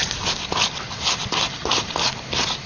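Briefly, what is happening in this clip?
Chillies and seasonings for sambal gejrot being pounded and ground with a pestle in a mortar.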